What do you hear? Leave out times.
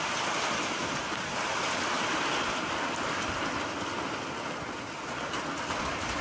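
Heavy monsoon rain pouring down with gusting wind: a steady hiss of rain.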